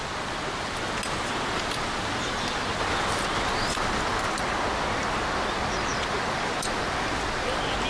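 Steady outdoor background rush with a few short, high bird chirps and three sharp clicks spread through it.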